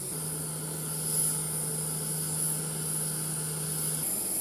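Steady hiss of machinery with a low, even hum that shifts up in pitch just after the start and cuts off about four seconds in.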